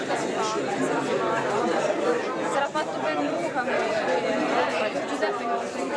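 Audience chatter: several people talking at once, a steady babble of overlapping voices with no single speaker standing out.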